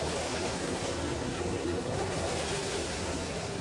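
Steady wind and water noise on open sea, with wind buffeting the microphone and a low, steady hum from a boat engine underneath.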